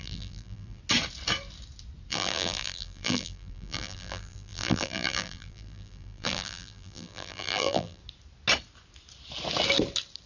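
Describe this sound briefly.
A pick striking rocky ground and loose stones again and again.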